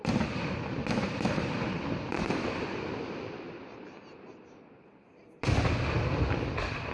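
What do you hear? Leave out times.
Aerial fireworks shells bursting.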